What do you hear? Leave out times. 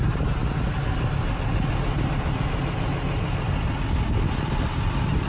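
John Deere 6150R tractor's six-cylinder diesel engine idling steadily, heard up close.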